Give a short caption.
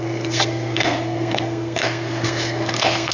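Hockey trading cards and a foil pack wrapper handled by hand: a few separate crisp clicks and snaps of card stock.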